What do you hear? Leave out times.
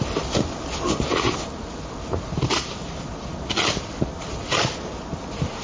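Footsteps crunching in snow.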